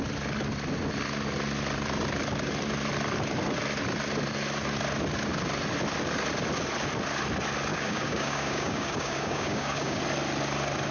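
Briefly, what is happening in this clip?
Fire-brigade helicopter running steadily, its low rotor drone over engine noise.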